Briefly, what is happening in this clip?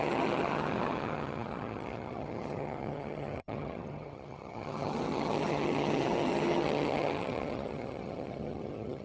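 Shore waves breaking and washing up a sandy beach.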